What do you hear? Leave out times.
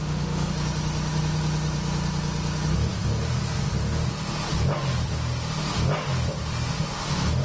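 Turbocharged Mitsubishi 6G74 3.5-litre V6 idling steadily, heard from inside the car.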